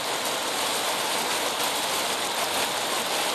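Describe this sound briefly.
Heavy rain pouring down steadily as an even hiss, with no thunder or sudden strikes.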